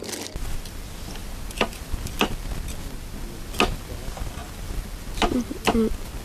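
A knife chopping vegetables on a small cutting board: about six sharp knocks at uneven intervals.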